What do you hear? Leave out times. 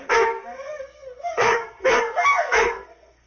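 A German Shorthaired Pointer barking at goldfish in an aquarium: six sharp barks in two bursts of three, with short rising whines between them.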